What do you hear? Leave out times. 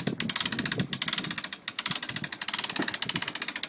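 Hand-cranked trailer winch ratcheting steadily, a rapid run of clicks as it winds in the strap and hauls a jet ski up the trailer's rollers.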